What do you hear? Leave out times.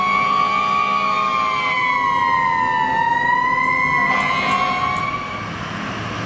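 Fire apparatus sirens.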